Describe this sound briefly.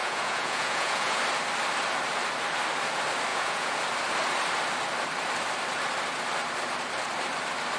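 Heavy rain falling on an aluminum roof: a dense, steady hiss of countless drops.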